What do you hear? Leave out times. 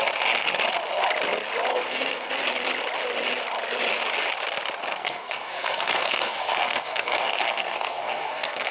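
Battery-powered Plarail toy train running on plastic track, heard from a camera riding on it: a steady rattling run of motor and gears with many sharp clicks from the wheels on the track.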